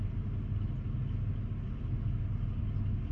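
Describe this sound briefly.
Steady low rumble of distant city traffic, an even hum with no single vehicle standing out.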